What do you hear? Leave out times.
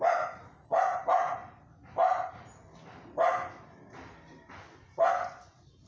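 A dog barking repeatedly, about eight short barks at uneven intervals, with faint clicks and taps in between.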